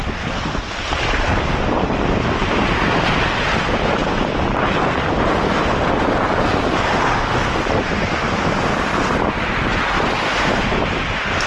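Strong wind buffeting the microphone, with waves washing onto the beach.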